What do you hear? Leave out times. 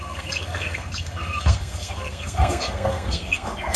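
A flock of backyard chickens clucking and chirping, many short high calls overlapping over a steady low hum.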